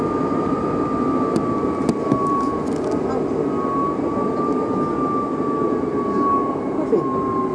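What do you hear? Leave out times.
Electric train heard from the driver's cab while braking on snowy, low-grip rails: a steady whine from the motors and gears sinks slowly in pitch as the train slows, over rumbling wheel and track noise.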